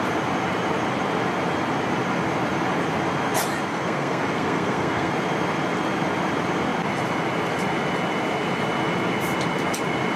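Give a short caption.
Steady roar of airliner cabin noise inside a Boeing 777-300ER in flight, the even rush of airflow and engines.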